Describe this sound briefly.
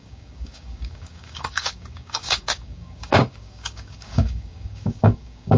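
The plastic case of an Aiwa HS-PS100 portable cassette player being pried apart by hand: irregular plastic clicks and snaps as the case halves and their clips come apart, a few sharp snaps louder than the rest, with handling rustle between.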